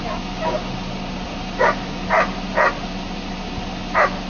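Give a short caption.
Dog barking: about a dozen sharp single barks and quick pairs in irregular clusters.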